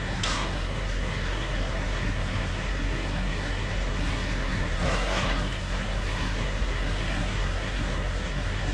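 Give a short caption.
John Deere 110 loader-backhoe's diesel engine running under load while its loader handles a heavy oak log.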